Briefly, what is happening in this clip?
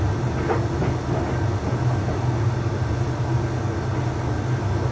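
Arçelik 3886KT heat-pump tumble dryer running, with its inverter-driven drum turning and laundry tumbling.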